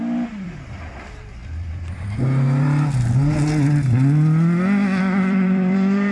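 Ford Escort Mk2 rally car's engine backing off as it approaches, then revving hard and unevenly as it slides sideways through a gravel corner, and climbing steadily in pitch as it accelerates away.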